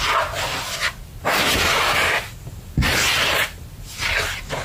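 Red silicone spatula scraping and stirring through flour and wet cookie-dough batter in a mixing bowl, in about five strokes roughly a second apart.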